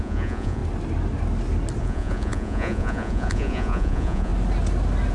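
Low, steady rumble of a bus's engine and road noise heard from inside the cabin while driving, growing a little louder toward the end.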